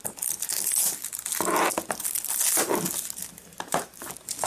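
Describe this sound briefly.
Plastic shrink-wrap on a Blu-ray case being slit with a utility knife and peeled off, tearing and crinkling in short scratchy bursts.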